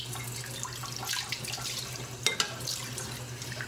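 Kitchen tap running into a stainless steel sink while dishes are washed by hand, with a few light clinks of dishware being handled.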